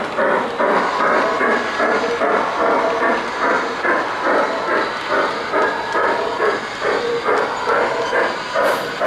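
Steam-locomotive chuffing from a G-scale Bachmann 4-6-0 model train running at speed: a steady, even beat of about two chuffs a second with a hiss under it.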